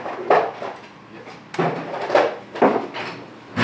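Metal hand tools clanking and clinking on a steel workbench: a socket and extension being picked up and handled, with about six sharp knocks.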